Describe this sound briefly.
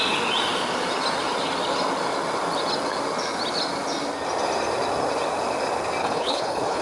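Wild birds singing in woodland, with several songs of quick repeated trilling notes over a faint steady background hiss.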